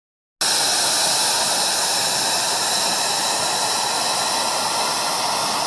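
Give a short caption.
F-22 Raptor's twin Pratt & Whitney F119 afterburning turbofans during a display flight.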